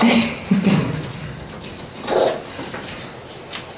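White-faced capuchin monkey giving a few short, squeaky calls: two near the start and one about two seconds in.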